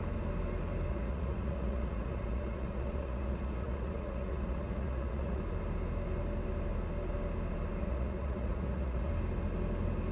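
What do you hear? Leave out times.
Mooney M20J's four-cylinder Lycoming IO-360 heard from inside the cockpit, a steady drone with the throttle closed to idle for a simulated engine-failure glide approach.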